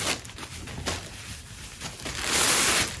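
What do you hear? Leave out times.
Thin plastic packaging crinkling and rustling in irregular bursts as a gown is pulled out of its bag, with cloth rustling and a few light knocks later on.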